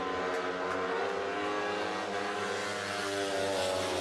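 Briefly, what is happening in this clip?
Several speedway racing motorcycle engines running hard together, their pitch rising and falling as they accelerate and back off.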